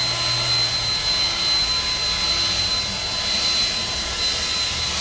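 Cordless battery leaf blower running steadily, a high electric whine over the rush of air from its nozzle.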